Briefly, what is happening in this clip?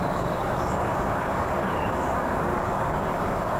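Steady low outdoor rumble, with scattered short, high bird chirps over it.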